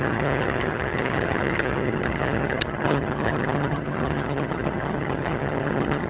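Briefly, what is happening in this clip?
Wind noise on the microphone and tyre and road rumble from a bicycle rolling along a paved road, steady throughout.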